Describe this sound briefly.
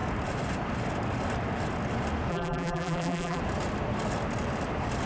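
Steady rumble and hiss of street traffic and road noise, heard from an open pedicab moving through city traffic.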